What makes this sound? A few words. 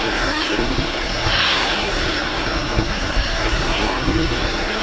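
jet airliner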